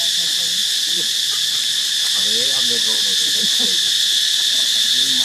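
Steady high-pitched insect chorus droning without a break, with faint lower calls in the background.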